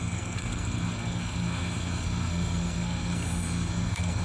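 A steady low mechanical hum, pulsing slightly and regularly, over faint outdoor hiss, with a single sharp click about four seconds in.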